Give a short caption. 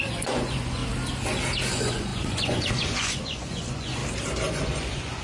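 Chickens clucking and chicks peeping in short high calls, with a few sharp knocks.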